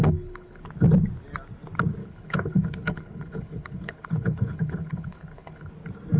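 Rain falling on a kayak and its rider's rain poncho: scattered sharp taps of drops striking close by, over low rumbling that swells and fades. The loudest part is a burst at the very start.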